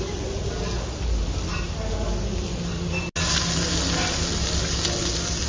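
Restaurant room noise with faint voices, then, after a sudden cut about three and a half seconds in, sliced beef sizzling steadily on a hot tabletop Korean barbecue grill plate.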